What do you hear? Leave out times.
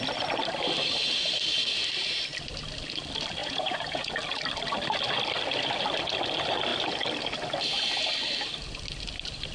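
Scuba regulator breathing underwater.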